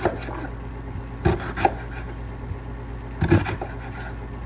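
Chef's knife slicing a red onion, about four separate strokes knocking on the cutting board, over a steady low hum.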